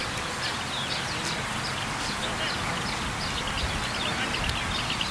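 Many small birds chirping, short quick calls overlapping one another, over a low steady rumble.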